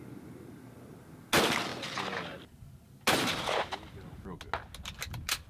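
Two shotgun shots at clay targets, about a second and a half apart, each with a short echo. A few light clicks follow near the end.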